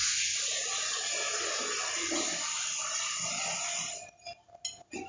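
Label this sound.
rushing water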